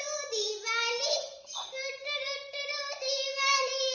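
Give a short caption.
A young girl singing unaccompanied in a high child's voice, in four phrases with short breaks between them.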